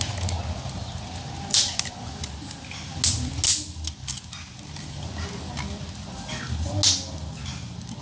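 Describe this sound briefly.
Wood fire crackling.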